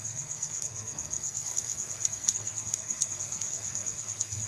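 A cricket chirping steadily in a fast, even pulse, about ten chirps a second, over hot frying oil bubbling with a few faint crackles.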